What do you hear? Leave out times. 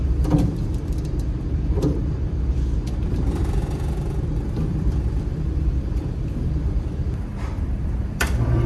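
Steady low rumble of the ship's machinery, with a few clicks and knocks as a plastic cup is set on the drip tray of an automatic orange juicer.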